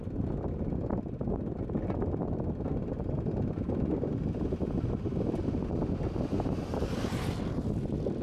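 Wind buffeting the camera's microphone while it moves, a loud, fluttering low rumble. About six and a half seconds in, a hiss swells and fades away.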